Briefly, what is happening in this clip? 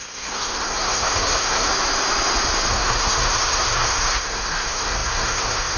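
Electric drill with a hole saw cutting into a plywood plate.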